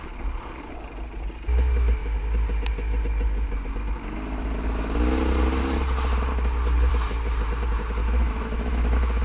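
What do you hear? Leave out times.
Dirt bike engine running under load on a trail, its pitch rising and falling with the throttle.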